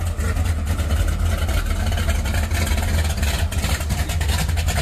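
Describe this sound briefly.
Custom classic cars on big wheels rolling slowly by with their engines running, under a heavy low rumble and indistinct voices.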